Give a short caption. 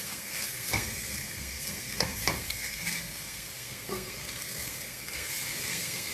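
Shredded boiled chicken and onion sizzling in a stainless steel pot while being stirred with a silicone spatula, with many small scrapes and taps against the pot.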